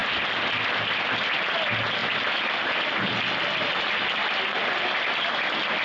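Arena crowd applauding, a steady dense clapping that stops abruptly near the end.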